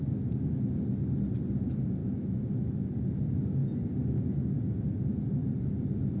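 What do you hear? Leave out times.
Jet airliner cabin noise in flight, heard from a window seat: the engines and the air rushing past the fuselage make a loud, steady low rumble with no changes.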